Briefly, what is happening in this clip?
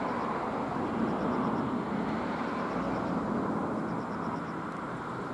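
Distant road traffic.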